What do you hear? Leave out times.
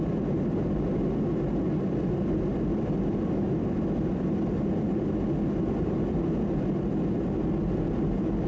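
Jet airliner cabin noise during the takeoff roll: the engines running at takeoff power as a steady, loud, deep drone heard from inside the cabin.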